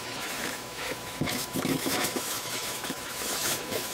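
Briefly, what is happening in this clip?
Cotton quilting fabric rustling and brushing faintly as a hand flips a fat quarter over and smooths the next one flat, with a few soft taps mixed in.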